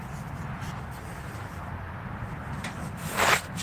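Ford 351 Windsor V8 idling steadily with a low hum. About three and a half seconds in, a brief rushing noise on the microphone.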